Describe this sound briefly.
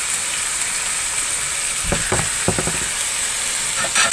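Julienned carrots, sliced red onion and hot dog slices sizzling in oil in a frying pan with a steady faint hiss.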